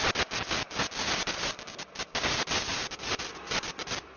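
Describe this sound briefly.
Loud crackling static from radio or electrical interference, in rapid irregular bursts.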